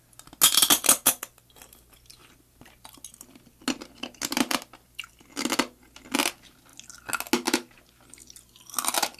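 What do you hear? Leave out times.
Close-miked eating of spicy marinated raw crab (yangnyeom-gejang). Wet sucking of meat and sauce from the crab pieces and fingers is mixed with chewing and crunching of the shell.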